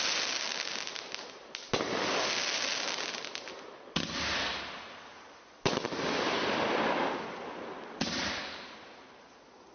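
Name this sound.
firework cake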